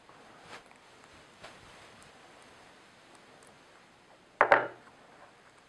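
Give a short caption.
Sparse small metallic clicks and ticks as an open-end wrench and fingers work a lock nut loose on a bow release head.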